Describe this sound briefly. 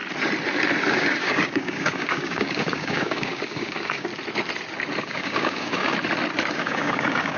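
Small rubber wheels of a homemade wooden dog cart rolling over a wet, slushy road as a dog pulls it: a steady rolling rumble with a wet hiss.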